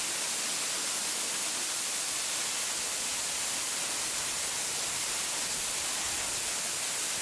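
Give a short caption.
Waterfall pouring into a pool.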